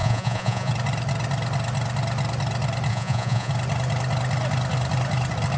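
Radial engine of a large radio-controlled C-47 model idling steadily, with an even low drone and no change in speed.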